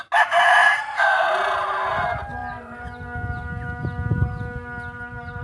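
A rooster crows once, loud and harsh, for about two seconds. After it comes a steady hum of several held tones, with faint short chirps about twice a second.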